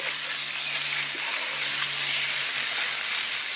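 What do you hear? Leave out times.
Cubes of pig blood sizzling in hot oil with fried garlic in a steel wok, a metal spatula scraping and clicking against the pan as they are stir-fried.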